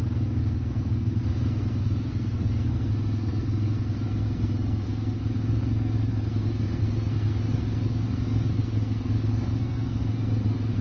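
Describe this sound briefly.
ATV engine idling close by, a low, even drone that holds the same pitch and level without revving.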